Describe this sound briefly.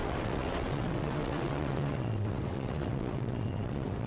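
Yamaha golf cart fitted with a four-cylinder Honda 750 cc motorcycle engine, running at road speed under heavy wind rush.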